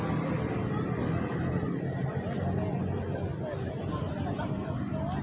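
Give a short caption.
Street traffic noise.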